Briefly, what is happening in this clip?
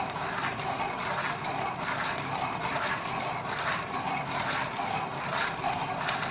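Coffee beans rattling inside a hand-held 煎り上手 roaster shaken back and forth in a steady rhythm over a gas flame, with scattered sharp pops as the beans go through first crack.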